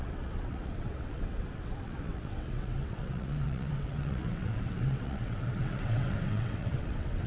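City traffic rumble, with a motor vehicle's engine running close by and growing louder from about two and a half seconds in.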